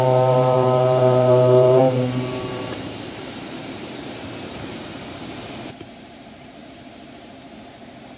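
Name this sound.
CNC cutting machine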